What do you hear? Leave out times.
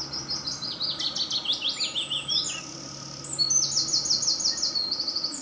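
Birds calling.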